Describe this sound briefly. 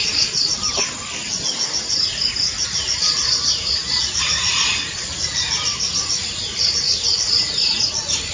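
A chorus of insects chirping steadily in repeated high, pulsed trains.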